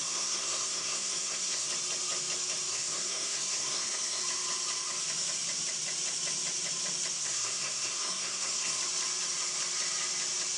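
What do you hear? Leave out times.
Band saw with a freshly silver-soldered blade running and cutting through a maple slab: a steady hum and the hiss of the blade in the wood, with a fast, even ticking.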